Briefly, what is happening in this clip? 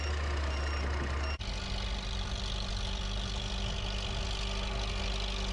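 A Gehl skid steer's engine runs steadily as it pushes snow.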